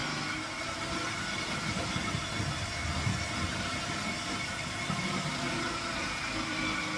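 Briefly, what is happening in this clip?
Electric food processor motor running steadily while grating squash fed down its chute. It makes a continuous whine that wavers slightly in pitch now and then.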